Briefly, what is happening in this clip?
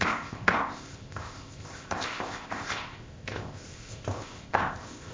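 Dry drawing strokes scraping and rubbing across a large sheet of paper on a wall, coming in quick irregular runs of short scratches.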